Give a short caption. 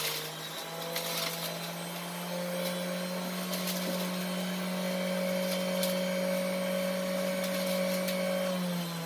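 Electric centrifugal juicer running, its motor hum dipping in pitch each time grapes are pushed down the chute.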